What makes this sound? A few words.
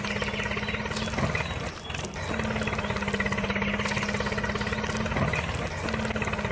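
tractor engine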